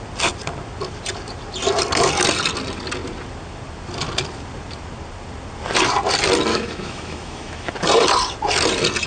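Hot Wheels die-cast toy car pushed across a wooden tabletop, its small wheels rolling and skidding sideways with a light rattle in three short runs, with a few clicks as it is picked up and set down.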